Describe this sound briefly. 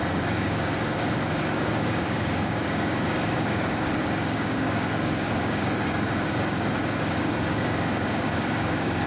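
Steady drone of a Piper PA-28's piston engine and propeller heard from inside the cabin in cruise-descent, holding an even pitch and level throughout.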